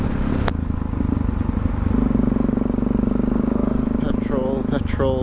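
Supermoto motorcycle engine running at a steady cruise, heard from a helmet camera with wind noise; the engine note settles into a strong even hum about one and a half seconds in. A single sharp click comes just under half a second in.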